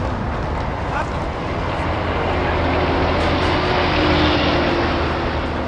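Motor vehicle engines running, a steady drone with a low hum that swells to its loudest a little past the middle and then eases off.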